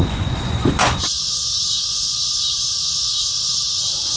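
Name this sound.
insects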